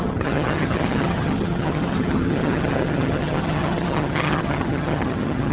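Wind buffeting the microphone of a camera moving at speed along a paved road, a steady rushing noise heaviest in the low end. No engine note is heard.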